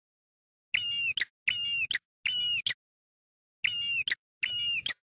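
Ashy tailorbird (prenjak kepala merah) calling: six sharp, shrill calls of about half a second each, in two runs of three, each cut off by dead silence.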